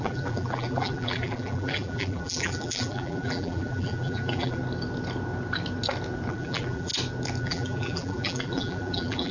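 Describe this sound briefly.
Bubble gum being chewed: irregular wet clicks and smacks of the mouth, over a faint steady hum.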